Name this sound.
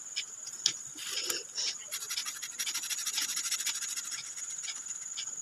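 marker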